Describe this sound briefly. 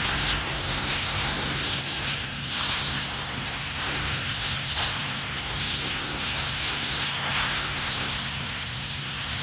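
Powder loading conveyor and conical mixer running.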